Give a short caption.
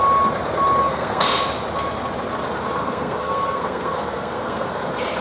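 Heavy Scania trucks' diesel engines running steadily, with several short sharp air-brake hisses.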